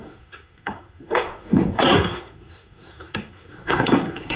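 A small metal clip being worked onto the hinge pin of a riding mower deck's discharge chute, with a tool and gloved hands. It makes a string of short scrapes, clicks and knocks; the loudest comes about one and a half seconds in and a cluster follows near the end.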